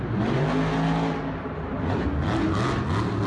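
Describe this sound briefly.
Monster truck's supercharged engine revving up and down as it drives, its pitch rising and falling several times.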